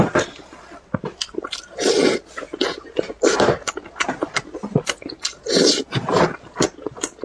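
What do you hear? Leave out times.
Close-miked eating of spicy glass noodles: many short wet chewing and lip-smacking clicks, with several longer slurps of noodles and broth a few times through.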